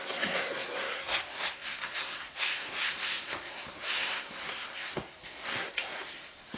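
Rough scraping and rustling of a floor mat being dragged across a concrete floor and a person getting down onto it and sliding under a truck on a creeper. A couple of sharp knocks come about five and six and a half seconds in.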